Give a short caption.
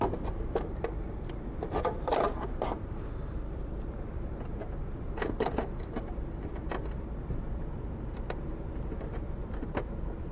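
Stiff galvanized wire mesh being pressed and bent into shape by hand: irregular metallic crinkling, clicks and taps, with a few sharper clicks scattered through, over a steady low hum.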